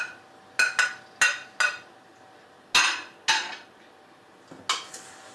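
A glass bowl and serving spoon knocking against the rim of a stainless steel mixing bowl as grapes are scraped in: a run of sharp, uneven clinks with a short metallic ring, about eight in all, the last one near the end.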